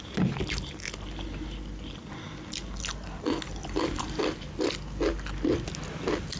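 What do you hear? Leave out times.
Close-up chewing and mouth smacking of people eating mutton and curried rice by hand.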